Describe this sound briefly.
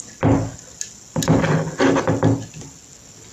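Flat-blade screwdriver prying at the tight metal rim of a Karizma ZMR fuel pump housing: a few sharp clicks and scrapes of steel on metal.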